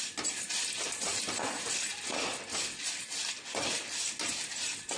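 Metal ladle scraping and clinking against a metal kadai in irregular strokes, stirring whole spices and dried red chillies that are being dry-roasted without oil.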